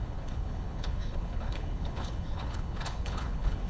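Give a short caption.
Scattered light clicks and taps as hands press and seat the plastic-cased modules of a Toyota Prius high-voltage battery pack back into line.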